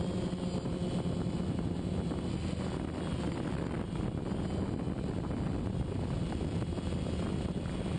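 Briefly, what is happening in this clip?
DJI Phantom quadcopter's electric motors and propellers running steadily, heard loud and close from the camera mounted on the drone: a constant low hum with a higher whine that wavers slightly in pitch as the craft flies.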